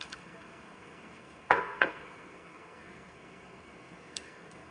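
Sharp metallic clicks and clinks of a small screwdriver, tiny screws and a thin sheet-metal panel being handled as a circuit board is taken off the panel: two louder clinks a little under two seconds in, and lighter ticks near the end.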